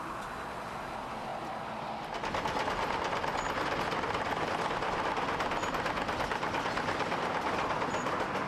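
Road Twister 2000 concrete fine-milling machine at work on a concrete road surface: engine noise with a fast, even rattle of the cutting tools on the concrete, coming in suddenly louder about two and a half seconds in.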